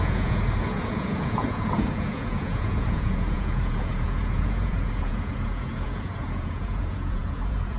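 Alstom Coradia LINT 41 diesel multiple unit pulling away, its engine and running noise fading steadily as it moves off into the distance.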